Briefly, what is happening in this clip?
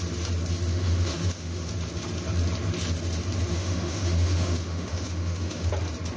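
Rice sizzling in a hot nonstick wok on an induction cooker as it is stir-fried, with frequent small clicks and scrapes of the spatula turning it against the pan, over a steady low hum.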